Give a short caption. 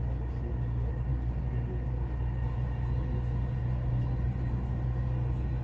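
Dubai Metro train running, heard from inside the carriage: a steady low rumble and hum with faint steady tones above it.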